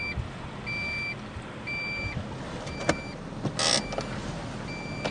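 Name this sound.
reversing beeps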